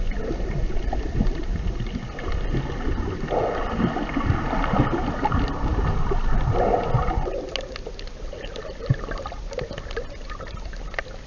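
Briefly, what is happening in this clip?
Underwater ambience heard by a submerged snorkelling camera: muffled water movement and gurgling.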